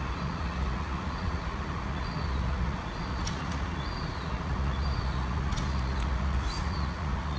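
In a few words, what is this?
diesel train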